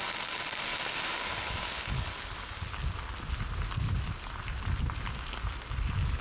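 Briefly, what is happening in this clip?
Steady hiss with fine crackling from advancing pahoehoe lava and the vegetation burning at its edge.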